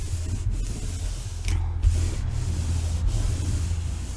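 Steady rubbing on paper, a hiss-like scraping that breaks off briefly several times, over a low steady hum.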